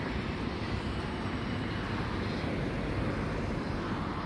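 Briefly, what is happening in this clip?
Busy city street: a steady wash of traffic noise with passers-by talking.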